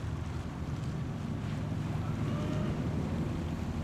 Castello, Venise, Italie - People in Venezia
People in Venezia, near the Biennale, Zoom H6